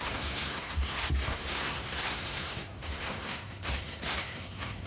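Parchment paper crinkling and rustling in waves as a plastic rolling pin is pushed back and forth over dough between the sheets. A couple of soft knocks on the countertop.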